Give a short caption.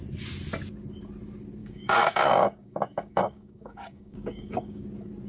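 Knocks and clunks of an electric water-pump motor being handled and set onto a wooden frame's seat board.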